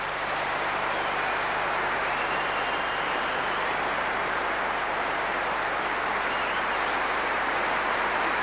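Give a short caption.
Large arena audience applauding steadily.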